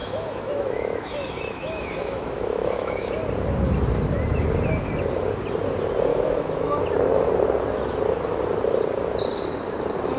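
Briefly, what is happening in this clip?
Many common frogs (Rana temporaria) croaking together in a steady, dense chorus of overlapping low calls: the breeding chorus of a spawning gathering.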